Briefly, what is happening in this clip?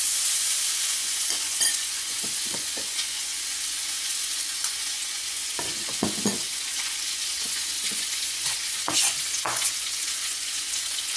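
Chicken pieces sizzling in a hot frying pan, stirred and turned with a utensil that knocks and scrapes against the pan now and then.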